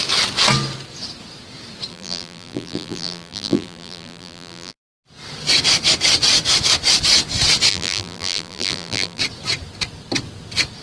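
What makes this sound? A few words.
knife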